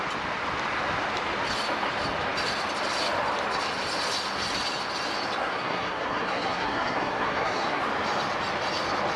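Freight cars of a Southern Pacific train rolling along the rails: a steady rush of wheels on track with some clickety-clack, heard from a car driving alongside. A faint high squeal comes and goes twice.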